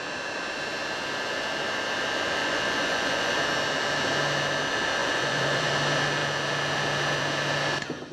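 Weller heat gun blowing hot air: a steady whoosh with a high whine, switched off near the end and dying away over about a second. It is heating a seized band-switch shaft to free it.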